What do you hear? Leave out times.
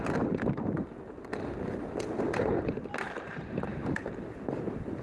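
Roller hockey play: inline skate wheels rolling and scraping on the rink floor, with scattered sharp clacks of sticks and puck.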